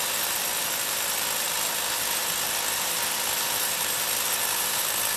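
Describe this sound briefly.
TOTAL TH115326 1500 W rotary hammer drilling into stone with an SDS-plus bit: a steady motor whine over continuous hammering.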